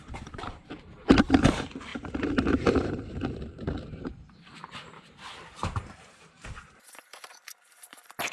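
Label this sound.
socket wrench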